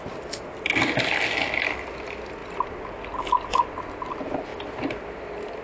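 Pomegranate halves squeezed in a hand-held metal lever juice press, fruit squishing and juice pouring into a glass. A burst of squeezing about half a second in, then a few small plinks of juice dripping into the glass.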